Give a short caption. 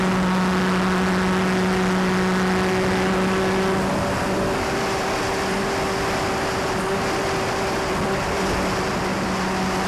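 Electric motor and propeller of a battery-powered RC Sukhoi plane whining steadily in flight, heard from a camera on the plane over a rush of wind.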